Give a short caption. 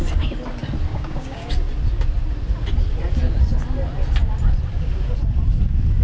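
Wind buffeting the microphone, a loud, uneven low rumble, with faint indistinct voices beneath it.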